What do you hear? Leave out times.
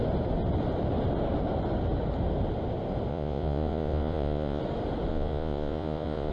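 Sea surf washing and foaming against the rocks below, with wind on the microphone. The wash swells and eases in slow surges.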